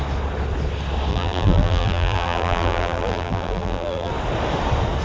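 Small surf washing onto a sandy shore, with wind buffeting the microphone as a steady low rumble.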